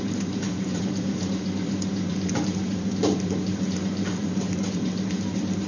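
Soft crackling and rustling of charred skin being rubbed and flaked off fire-roasted sponge gourds by hand over paper, with a few small ticks, over a steady low hum.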